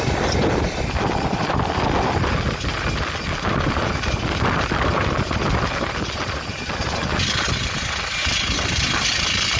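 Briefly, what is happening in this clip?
Steady jet noise from an easyJet Airbus A320-family airliner on the apron during pushback.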